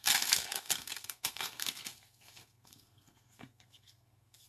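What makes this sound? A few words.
card pack wrapper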